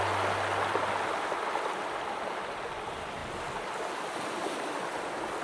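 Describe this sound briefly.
Rushing surf-like water noise that slowly fades out.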